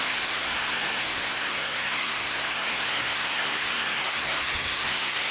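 Windstorm gusts rushing through tall conifers: a steady, fairly loud hiss of needles and branches tossing, swelling a little in the second half.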